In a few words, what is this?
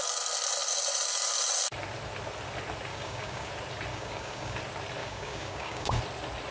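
deep fryer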